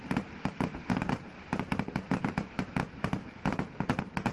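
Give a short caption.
Fireworks display.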